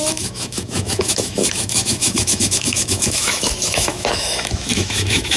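A fingernail scratching and rubbing at a printed paper card, making a rapid, irregular run of small scratchy ticks. One sharper click comes about three-quarters of the way through.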